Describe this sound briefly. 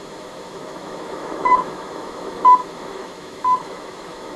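Shortwave broadcast reception played back from cassette.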